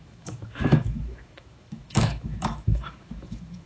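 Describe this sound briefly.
Chewing gum close to the microphone.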